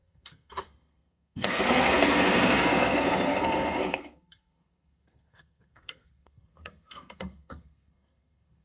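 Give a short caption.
Pfaff 294 sewing machine stitching in three runs.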